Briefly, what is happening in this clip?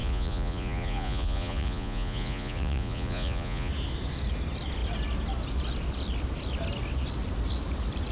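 Many birds chirping and calling in short, quick notes over a steady low rumble.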